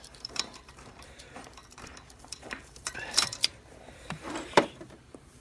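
Scattered small metallic clicks and clinks of pliers and wire spade terminals being pulled off a pump motor's start capacitor, with the capacitor handled, two sharper clicks past the middle.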